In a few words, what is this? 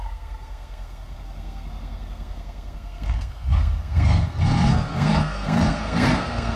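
car engine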